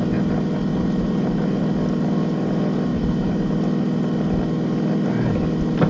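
Small fishing boat's engine running steadily at an even pitch, with one short knock about five and a half seconds in.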